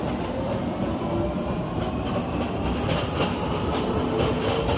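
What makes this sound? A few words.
metro train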